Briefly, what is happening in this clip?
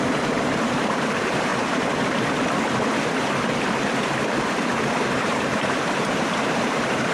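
Small rocky stream running and splashing over stones in a steady rush of water.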